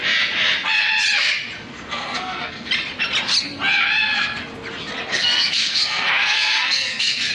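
Macaws calling loudly, in three bouts of long raucous calls.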